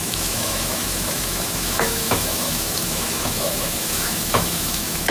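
Onions, ginger-garlic paste and ground spices sizzling steadily in hot oil while a wooden spatula stirs them in a nonstick pot, with a few sharp knocks of the spatula against the pot; the loudest knock comes near the end as the spatula is laid across the pot.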